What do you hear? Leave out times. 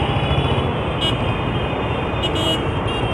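Steady street traffic noise.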